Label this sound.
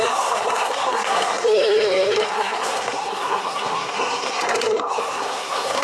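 RC truck motor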